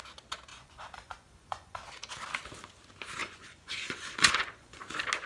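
Pages of a glossy picture book being handled and turned: a run of short paper rustles and flaps, the loudest about two thirds of the way through.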